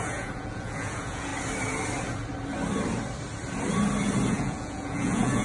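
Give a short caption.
Lagun L-1000 vertical machining center running.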